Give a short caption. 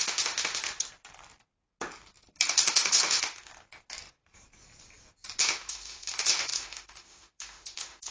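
Aerosol spray-paint cans sprayed onto paper in a series of hissing bursts.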